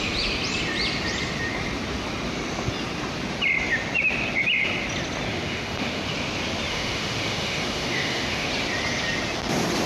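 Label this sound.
birds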